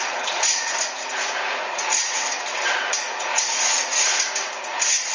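Kayak ergometer being paddled: a steady whooshing from its air-brake flywheel, swelling with each stroke, with sharp clicks from the cord mechanism.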